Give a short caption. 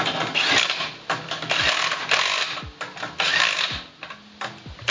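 Cordless impact driver running in several short bursts, driving in the bolts that fasten an aluminium fender to a kit car's suspension.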